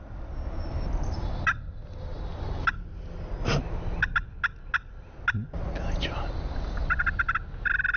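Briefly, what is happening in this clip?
Handheld wooden turkey call worked by a hunter to get gobblers to answer.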